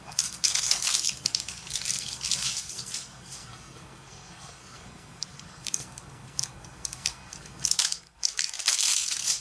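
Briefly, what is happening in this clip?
Cellophane wrapper on a Bicycle playing-card box crinkling and tearing as it is peeled off and handled, in bursts of crackling with short pauses between.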